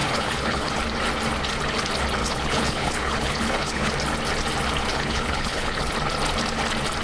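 Fish simmering in vinegar in a lid-covered pan, bubbling and hissing steadily, over a low steady hum.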